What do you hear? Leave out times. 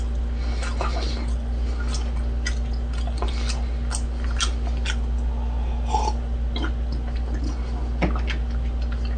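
A person chewing a triangle kimbap, rice wrapped in seaweed, with soft mouth clicks and smacks scattered throughout. A steady low hum runs underneath.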